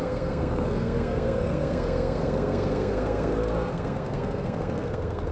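Motor scooter engine running at riding speed, its pitch wavering slightly, with heavy wind rumble on the microphone.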